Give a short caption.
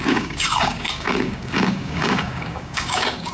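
Hard ice cubes being bitten and crunched between the teeth.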